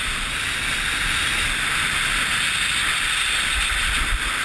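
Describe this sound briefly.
Wind rushing over the microphone of a GoPro HD Hero and skis scraping on packed snow during a fast straight run, as the skier gathers speed to nearly 100 km/h. The scraping hiss comes and goes in waves over a steady low rumble of wind.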